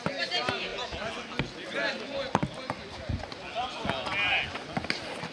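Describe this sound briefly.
Streetball game sounds: a basketball bouncing on the court amid players' and onlookers' voices and shouts.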